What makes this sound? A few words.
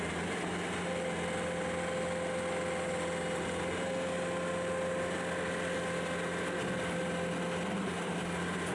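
diesel engine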